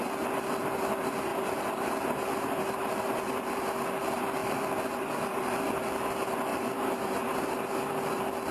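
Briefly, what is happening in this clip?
Horizontal boring mill running steadily while turning a steel shaft, its drive giving a constant whine over a broad machining noise.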